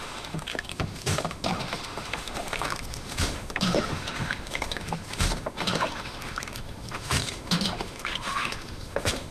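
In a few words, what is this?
water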